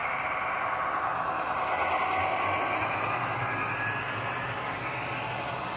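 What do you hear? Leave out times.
HO-scale model freight train rolling past.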